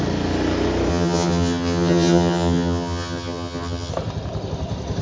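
A motorcycle engine running: a low, uneven rumble.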